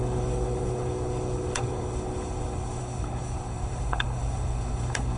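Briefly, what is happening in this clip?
Steady low outdoor hum with a handful of isolated sharp clicks.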